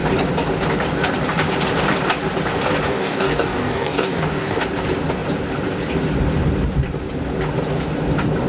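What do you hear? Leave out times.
Heavy rain falling steadily, with many sharp drops striking close by.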